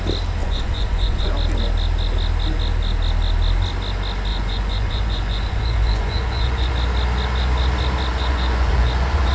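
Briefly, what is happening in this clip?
A multiple tie tamper's diesel engine running as the machine moves slowly along the track, a low rumble that grows louder as it comes closer. A rapid pulsed insect chirping carries on above it.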